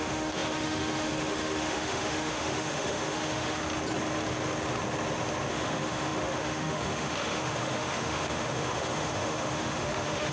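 Pakoras deep-frying in hot oil in a kadai: a steady sizzle with a few faint pops, over a steady low hum.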